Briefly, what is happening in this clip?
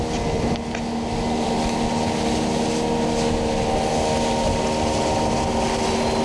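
Outboard motor of a wooden river longboat running steadily at cruising speed, a constant drone with water rushing along the hull.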